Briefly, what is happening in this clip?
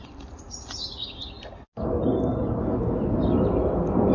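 Outdoor ambience with birdsong.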